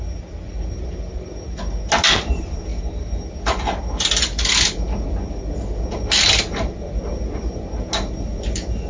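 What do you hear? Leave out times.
Scattered metallic clicks and clinks of a hand tool and loose parts worked inside the open crankcase of an International Harvester Type M hit-and-miss engine, at the connecting-rod big-end bearing.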